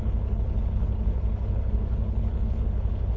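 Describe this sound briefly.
Heavy truck's diesel engine idling steadily, heard inside the cab.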